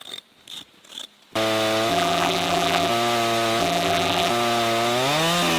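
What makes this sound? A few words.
chainsaw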